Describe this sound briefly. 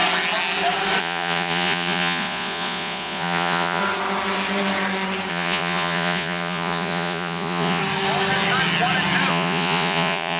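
Engines of a pack of four-cylinder stock cars running together at a steady, moderate speed under caution behind a pace truck, blending into one even drone that drifts gently in pitch. Voices can be heard over it.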